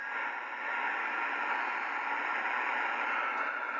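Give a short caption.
Realistic SX-190 shortwave receiver's speaker hissing with band static.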